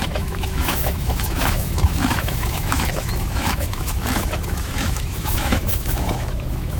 Mont-Saint-Guibert, Belgique - Horses eating
In the all-animals-eating collection, this time is the horses turn. We are here in a pleasant landscape. Horses are slowly eating grass. I come with sweet young green grass and I give it to them. A studhorse is particularly agressive, he chases the others. Regularly, this studhorse sniffs me, and looks me as an intruder. At the end, he fights another horse.